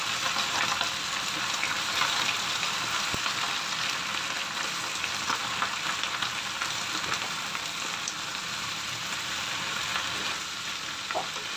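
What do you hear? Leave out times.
Bok choy stir-frying in a hot pan: a steady sizzle as the leaves are turned with a wooden spatula, with scattered light knocks of the spatula against the pan.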